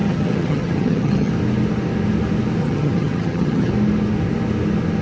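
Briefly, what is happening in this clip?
Steady running hum inside the car of a Dong Yang CL70 high-speed traction elevator travelling down at speed, with a constant low drone and no change in level.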